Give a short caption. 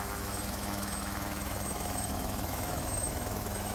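Small homebuilt single-seat helicopter hovering close by: its engine and rotor run as a loud, steady drone.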